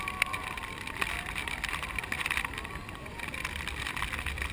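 Steady rushing of waterfall spray and wind buffeting a camera at the foot of Niagara Falls, with many sharp crackles as water drops strike the camera.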